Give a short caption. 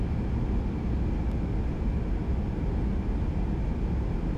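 Steady rushing flight-deck noise of a Boeing 737-800 in flight on approach, heaviest in the low end, with a faint steady high tone running through it.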